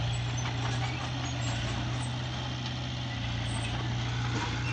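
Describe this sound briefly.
Small crawler bulldozer's diesel engine running steadily as its blade pushes loose soil, a continuous low drone.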